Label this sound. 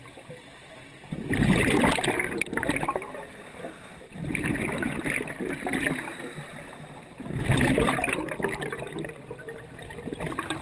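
scuba regulator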